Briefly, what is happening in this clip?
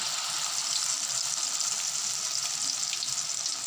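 Marinated chicken pieces deep-frying in hot oil in a wok.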